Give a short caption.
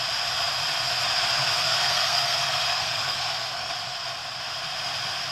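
Motorcycle on the move, its running and road noise picked up through a bike-mounted camera as a steady mechanical rattle and hiss.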